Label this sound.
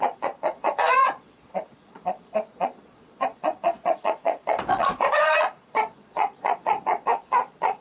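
chicken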